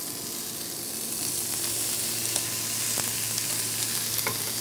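Wild boar strips frying in a wok with a weak, quiet sizzle and a few faint clicks. The sizzle is low because there is little oil in the wok and it has lost heat from being moved.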